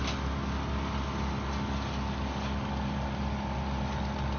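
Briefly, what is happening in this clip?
Engine of a Vermeer compact tracked loader (stand-on mini skid steer) running steadily.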